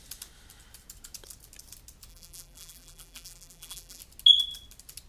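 Typing on a computer keyboard: a fast, irregular run of light key clicks. About three-quarters of the way through comes one much louder, sharp sound with a brief high ring that dies away quickly.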